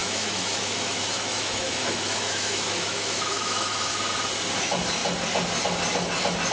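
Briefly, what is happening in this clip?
TPM 18K high-speed pad printer for tin wine capsules running: a fast, continuous clatter of its mechanism over a steady hum and hiss.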